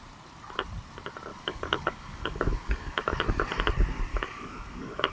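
Uneven low rumbling gusts and scattered sharp clicks and knocks, typical of wind buffeting and handling noise on a handheld phone's microphone while riding along a road.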